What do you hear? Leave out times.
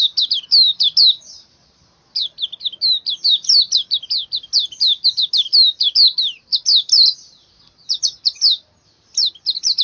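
White-eye (pleci) singing.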